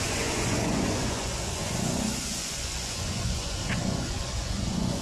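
Calamares (battered squid) deep-frying in a wide pan of bubbling oil, giving a steady sizzle, over a low rumble of street traffic.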